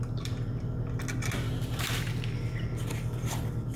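A few faint clicks and rustles of hands bending a copper wire and handling a plastic wall receptacle, over a steady low hum.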